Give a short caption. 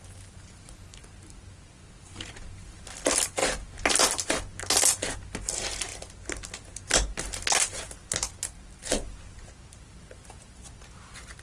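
Hands stretching, folding and pressing clear slime mixed with eyeshadow, making irregular wet pops, clicks and crackles.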